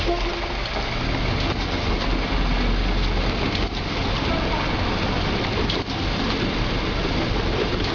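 Book stitching machine running: a loud, steady mechanical noise with faint ticks scattered through it.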